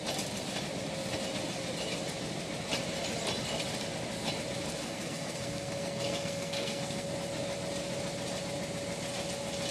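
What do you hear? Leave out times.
Passenger coaches of a departing diesel-hauled train rolling past, steel wheels clicking over the rail joints.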